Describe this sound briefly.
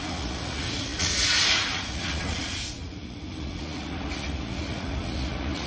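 Laser cutting machine cutting aluminium sheet: a steady hum and hiss of the machine and its gas.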